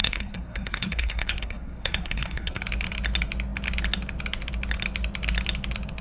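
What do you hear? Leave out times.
Continuous typing on a GMMK Pro custom mechanical keyboard built with tactile Boba U4T switches lubed with Tribosys 3203, an FR4 plate, plate and case foam, and Akko ASA keycaps: a steady stream of keystrokes broken by a few brief pauses.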